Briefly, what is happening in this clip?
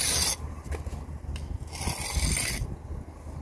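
Steel brick jointer scraping along fresh mortar joints as the joints are tooled.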